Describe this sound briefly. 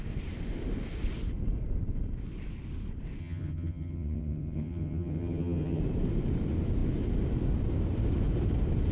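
Wind rushing over an action camera's microphone on a selfie stick in flight under a tandem paraglider.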